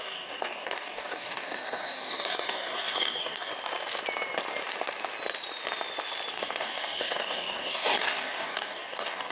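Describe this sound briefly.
New Year's fireworks going off all over town: a dense, continuous crackle of firecrackers and rockets with many sharp bangs.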